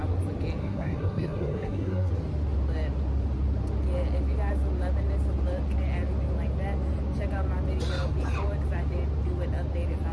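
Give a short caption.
A woman talking over the steady low drone of a car's engine and road noise inside the cabin.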